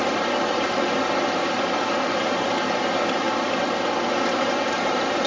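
Steady background hiss with a faint hum, room tone with no distinct sounds; a small tick near the end.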